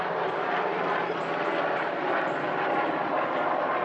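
Helicopter passing overhead: loud, steady engine and rotor noise.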